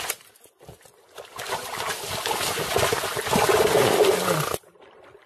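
Water splashing in the shallows as a large hooked fish thrashes at the water's edge and is grabbed by hand: a short splash at the start, then a longer, louder stretch of splashing that cuts off suddenly about four and a half seconds in.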